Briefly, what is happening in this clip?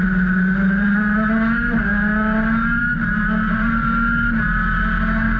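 KZ racing kart's 125cc two-stroke engine heard from onboard at racing speed, its pitch rising and falling over and over as the kart accelerates and slows through the corners.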